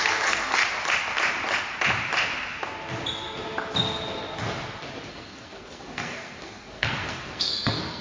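Basketball game sounds on a hardwood gym floor: sneakers squeaking and scuffing as players run the court, and a basketball dribbled several times near the end.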